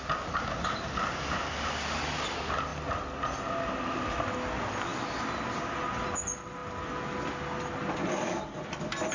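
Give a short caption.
Melbourne B2-class electric tram approaching and passing.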